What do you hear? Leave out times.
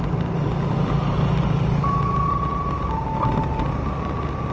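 Riding through city traffic: a steady motorbike engine hum with tyre and wind noise on a wet road.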